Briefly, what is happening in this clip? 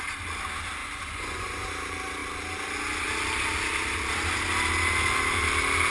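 Rental kart engine running at full throttle, heard onboard.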